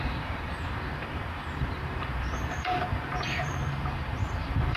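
Sharp metal clicks, two about two seconds apart, over a low steady rumble, as the stationary engine is handled; small birds chirp faintly, and louder knocking starts near the end.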